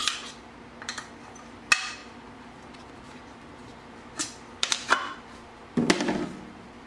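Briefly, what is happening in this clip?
Irregular metallic clicks and clinks of a hex key, bolts and skate frame being handled while mounting an inline skate frame with large wheels, over a faint steady hum.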